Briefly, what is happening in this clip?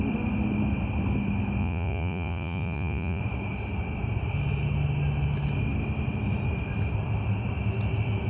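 Evening chorus of crickets.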